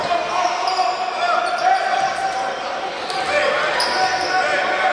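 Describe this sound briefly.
A basketball game in a sports hall: the ball bouncing on the court, with players' and spectators' voices echoing around the hall.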